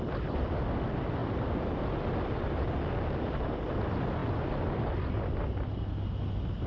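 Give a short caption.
Onboard sound of a Honda CB223S motorcycle under way: its air-cooled single-cylinder engine running steadily, mixed with wind rushing over the microphone.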